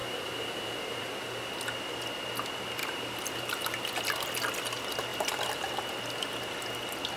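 Water pouring from a plastic milk jug into a transparent tank, a steady trickle with many small splashes as it fills.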